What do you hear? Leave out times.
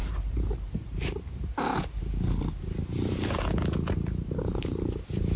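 Long-haired tabby cat purring steadily, close up, while being stroked.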